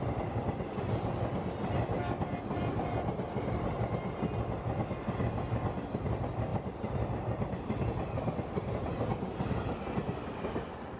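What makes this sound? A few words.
train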